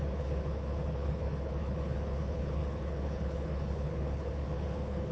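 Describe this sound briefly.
New Flyer XD60 articulated diesel bus running, heard from inside the passenger cabin: a steady low drone with a constant mid-pitched hum.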